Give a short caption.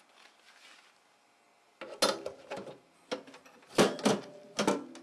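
Stainless-steel sheet-metal parts of a Naturehike pellet stove clanking as a top plate is set onto the hopper box: a run of sharp metallic knocks and rattles, some with a short ring.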